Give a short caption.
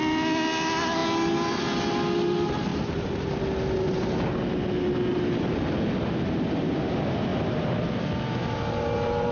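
Inline-four sport bike engine pulling hard at high speed.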